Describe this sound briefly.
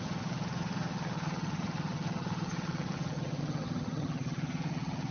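Riding lawn mower engine running steadily while the mower is driven along.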